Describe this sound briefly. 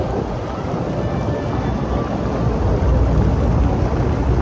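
Rows of fountain jets splashing into a shallow stone basin: a steady rush of falling water.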